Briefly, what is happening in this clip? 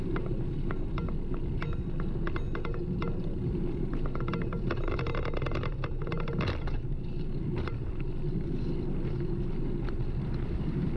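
Riding a bicycle: a loud, steady low rumble of wind and road noise, with frequent short rattling clicks from the bike and the camera shaking.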